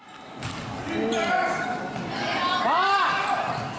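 Basketball game sound in a gym: a ball bouncing on the hardwood court, sneakers squeaking, and voices from players and the crowd. The sound cuts out for a moment at the start and returns within about half a second, with a couple of sharp squeaks about three seconds in.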